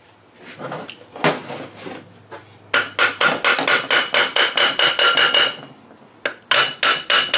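Ratchet wrench clicking rapidly on a bolt in a Land Rover differential's pinion housing, metal on metal with a slight ring, about six clicks a second in two runs, the second starting near the end, as the bolt is undone.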